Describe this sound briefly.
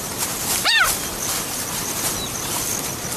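Cheetah chirping: three short, high-pitched calls that each rise and fall.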